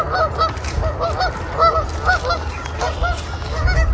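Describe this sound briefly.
A flock of geese honking, many short overlapping calls repeating throughout, over a low rumble.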